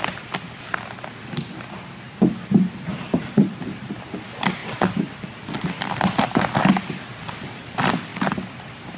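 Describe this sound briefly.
3M air-release vinyl wrap film being lifted, stretched and pressed down onto a car hood by hand. It crinkles and snaps in irregular sharp crackles, some close together, with quieter gaps between them.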